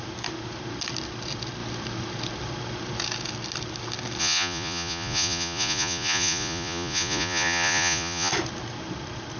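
Double-sided adhesive separating as a Chromebook's LCD panel is peeled away from the touchscreen assembly: scattered faint crackles and ticks, thicker about halfway through, with a short hiss and a sharper click near the end.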